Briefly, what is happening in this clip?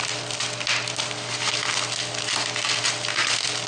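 Plastic bubble wrap crinkling and rustling as it is pulled off a handheld camera stabilizer, in many quick irregular crackles.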